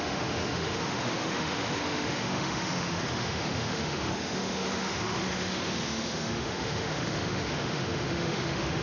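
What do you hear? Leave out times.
Engines of several small junior-class race cars running together as they lap an indoor dirt oval: a steady, continuous drone of overlapping engine notes.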